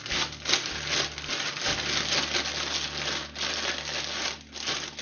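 Zip-lock plastic bag crinkling and rustling as it is shaken and squeezed by hand, the sliced cucumbers and tomatoes inside shifting as they are mixed with salt, with a couple of brief lulls.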